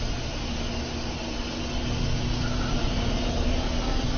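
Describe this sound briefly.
Bus engine and road noise heard from inside the cabin while under way: a steady low rumble with a held low hum.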